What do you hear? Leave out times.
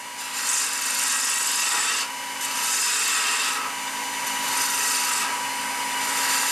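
Wood lathe running with a steady hum while a hand-held gouge cuts a spinning wooden spindle, a rough shaving hiss.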